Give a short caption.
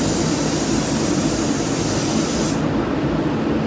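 Gravity-feed spray gun hissing with compressed air as it lays a coat of paint on a car body, the hiss stopping briefly whenever the trigger is released.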